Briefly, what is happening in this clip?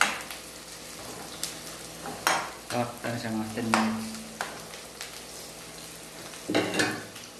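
Chopped onion and garlic sizzling in oil in a nonstick frying pan, with a spatula scraping and tapping against the pan as it is stirred, giving many quick clicks over the sizzle.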